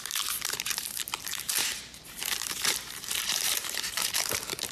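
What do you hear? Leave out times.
Foil wrapper of a Goodwin Champions trading-card pack being torn open and crinkled by hand. A few light ticks.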